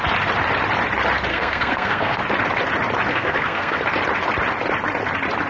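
Audience applauding. The applause starts suddenly and thins out near the end.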